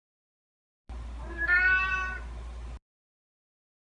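A domestic cat meows once, a single drawn-out call about a second long, over a low steady hum. The sound cuts in and out abruptly.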